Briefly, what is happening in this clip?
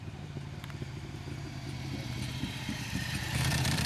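Ducati sport motorcycle riding by.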